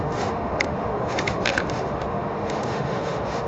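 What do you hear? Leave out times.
Molotow Speedflow paint marker scraping across a textured painted metal surface in quick, irregular strokes, giving sharp scratchy ticks, over steady street noise.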